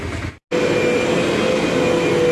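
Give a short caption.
Vehicle engines idling with a low rumble.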